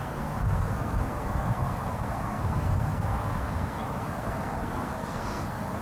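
Wind buffeting the microphone: a steady low rumble with a few stronger gusts in the first half.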